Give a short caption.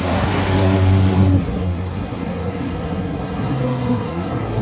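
Hitachi Intercity Express Train approaching and passing close below. Its engines give a steady low hum under a rush of wheel and rail noise that swells and fades several times as the coaches go by.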